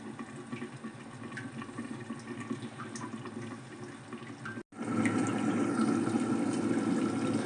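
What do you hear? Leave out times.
Aluminium pressure cooker cooking on a gas stove with its lid sealed: a steady rushing hiss.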